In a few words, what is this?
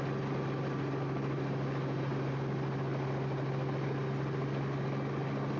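helicopter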